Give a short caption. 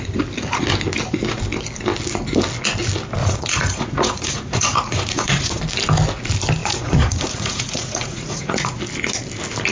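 Close-miked chewing and wet mouth sounds of eating stretchy cheese with hashbrown, with many small clicks, smacks and soft crunches.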